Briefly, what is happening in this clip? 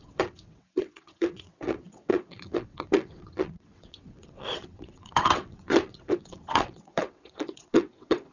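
Chalk being bitten and chewed: repeated sharp crunches of a chalk block.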